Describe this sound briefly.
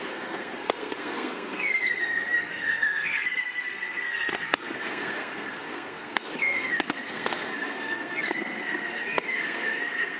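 Aerial fireworks display.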